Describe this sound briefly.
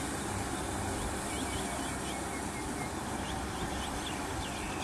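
Distant Kubota M6040SU tractor's diesel engine running steadily under load as it cultivates flooded paddy mud.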